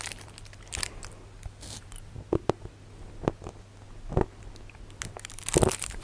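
Irregular crinkling, crackling and clicking of small objects and packaging being handled by hand, with a few sharper clicks spread through, the loudest around five and a half seconds in.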